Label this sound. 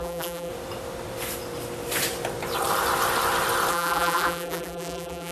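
tap water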